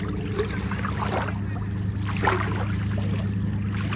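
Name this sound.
waves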